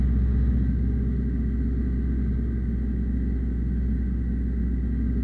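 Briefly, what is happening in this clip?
Ursus C-355 tractor's four-cylinder diesel running steadily under heavy load while pulling a two-furrow plough through hard ground.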